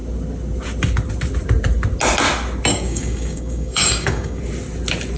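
Kitchen dishes and utensils clinking and knocking as they are handled: a few light taps, two sharp clinks about two seconds in, and a ringing knock about a second and a half later.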